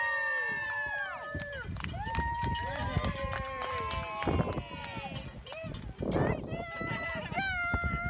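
Several children cheering and calling out in long, high-pitched held shouts that overlap, with no clear words.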